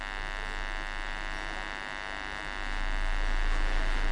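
Steady electrical buzz with a low mains hum underneath, getting somewhat louder about three seconds in.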